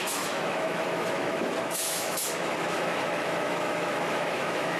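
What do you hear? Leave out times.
Circular sawmill running steadily, with the carriage carrying a log past the blade.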